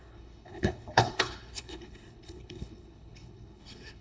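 Light handling noise: a few sharp clicks and knocks in the first second and a half, then faint scattered ticks and rustles, as plastic housing parts and wiring are moved about.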